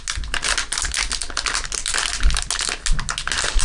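Plastic Lego minifigure blind-bag packet crinkling as it is handled and squeezed in the hands: a dense run of sharp crackles.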